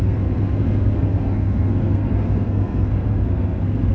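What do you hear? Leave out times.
Steady road noise of a car travelling at motorway speed, heard from inside the cabin: tyre and engine rumble with a constant low hum.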